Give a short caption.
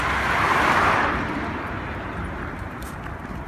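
A car driving past on the street.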